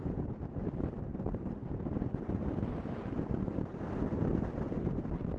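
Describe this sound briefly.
Wind buffeting the camera microphone while riding on an open moving vehicle, a steady rush and rumble of air and road noise with no clear engine note.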